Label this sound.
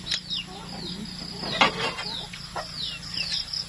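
bird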